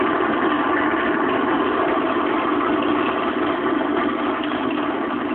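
Audience applauding, a steady wash of clapping that slowly dies away.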